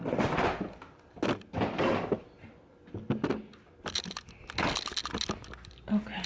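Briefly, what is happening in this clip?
Rustling and crinkling from things being handled close to the microphone, in a string of short irregular bursts, with a few brief murmured voice sounds between them.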